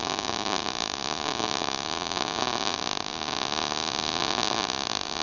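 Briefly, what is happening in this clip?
MIG welding arc from a Lincoln Electric hobby welder shielded with C25 (75% argon, 25% CO2) gas, laying one continuous bead. It makes a steady, unbroken hiss.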